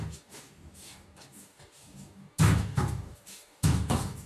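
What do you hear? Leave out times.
Basketballs being dribbled on a paved courtyard floor: sharp, irregular thuds, sometimes a few in quick succession as more than one ball bounces at once.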